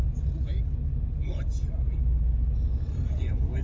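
A steady low rumble, with faint voices heard briefly about one and a half seconds in and again near the end.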